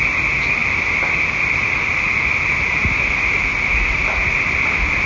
Soundscapes > Nature
Sound of frogs in the night